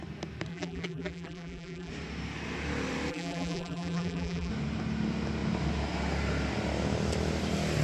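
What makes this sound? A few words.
vehicle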